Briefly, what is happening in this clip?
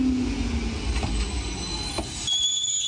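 Enshu Railway 1000-series electric train 1002F braking into a station: a whine falls in pitch as it slows over a heavy wheel rumble.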